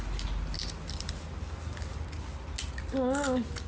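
Crunching and chewing of a crispy dried kiwi chip: a scatter of sharp crackles as it is bitten and chewed. About two and a half seconds in, a short wavering hummed 'mmm'.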